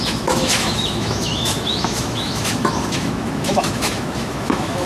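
Tennis ball struck by rackets during a doubles rally: sharp pops about half a second in and again near the end, with fainter hits or bounces between. In the first half a bird calls a quick series of short rising notes.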